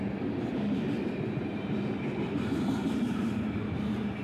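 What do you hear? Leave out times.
Freight grain train's covered hopper cars rolling past at close range, steel wheels running steadily on the rails, with a low hum that comes and goes.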